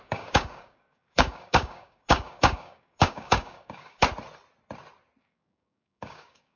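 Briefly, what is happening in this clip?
A semi-automatic pistol firing a string of about twenty rapid shots, many in quick pairs.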